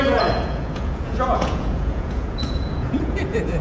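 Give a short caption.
Basketball bouncing on a gym floor during play, with players' shouts and calls between the bounces.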